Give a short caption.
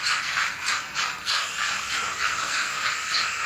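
N gauge model trains running on the layout's track: a steady rattle of small wheels and motors, with a dense stream of quick clicks as the wheels pass over rail joints and points.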